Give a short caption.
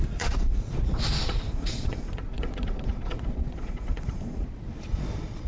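Wrenches and hand tools clicking and clinking against metal while the drive-chain adjusters on a motorcycle's swingarm are worked.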